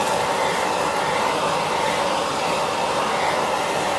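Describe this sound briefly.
Handheld gas torch flame burning with a steady rushing hiss while searing the outside of a raw beef roast.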